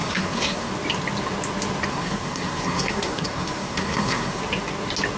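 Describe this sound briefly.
Shellac solution poured from a glass jar through a paper filter and plastic funnel into a plastic squeeze bottle: faint, irregular small ticks and drips, over a low steady hum.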